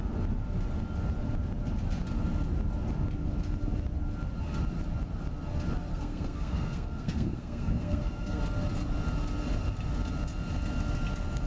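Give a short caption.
Biomass pellet burner firing at full flame: a loud, steady rushing noise from its fan and flame, with a faint steady whine over it.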